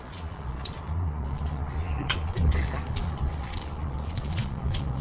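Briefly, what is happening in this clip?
Tire-changing tools and parts being handled: scattered light clicks and clinks over a steady low rumble.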